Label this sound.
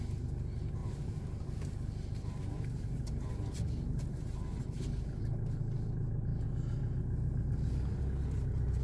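car interior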